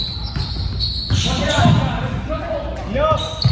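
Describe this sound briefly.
Indoor basketball play on a hardwood gym floor: sneakers squeaking in short chirps, the ball bouncing and players' feet thudding, with indistinct voices, all echoing in a large gym hall.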